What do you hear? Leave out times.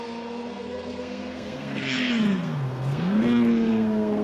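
BMW E9 3.0 CSL race car's straight-six running hard on track, its revs rising and falling as it drives past.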